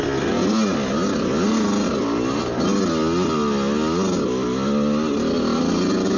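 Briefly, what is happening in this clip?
Dirt bike engine ridden hard off-road, its pitch climbing and dropping again and again with throttle and gear changes.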